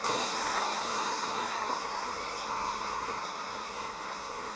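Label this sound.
ambient noise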